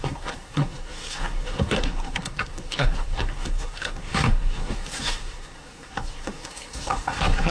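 Plastic upper intake manifold of a Chrysler 3.6 V6 being fitted by hand onto the engine: irregular clicks and knocks of plastic against the engine and its fittings, heaviest a couple of times mid-way and near the end.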